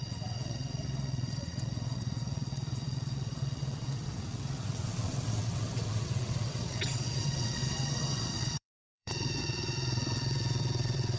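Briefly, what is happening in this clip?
Steady low background rumble with a thin, steady high-pitched whine over it, and no distinct animal calls.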